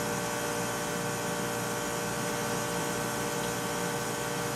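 Steady electrical hum with several fixed tones over a faint hiss: room tone.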